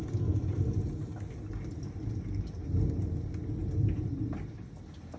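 Hailstorm: hail and rain pelting an asphalt-shingle roof, with scattered sharp ticks of hailstones over a heavy low rumble that swells and fades several times.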